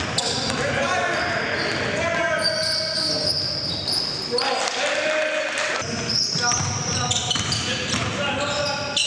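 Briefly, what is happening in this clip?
Basketball game sounds in a gym: the ball bouncing on the hardwood as players dribble, sneakers squeaking in short high chirps, and players' voices calling out, all echoing in the hall.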